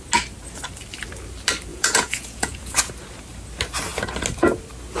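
Click-type torque wrench tightening the upper-unit cap bolts to 12 pounds: a string of irregular sharp clicks from the wrench ratcheting and clicking as it reaches its set torque, the loudest click a little before the end.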